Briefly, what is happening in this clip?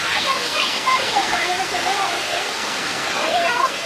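Steady rush of hot spring water flowing over rocks, with people talking indistinctly over it.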